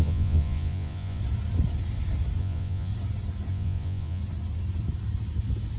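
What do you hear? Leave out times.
Freight train of tank cars rolling past, a steady low rumble of steel wheels on rail.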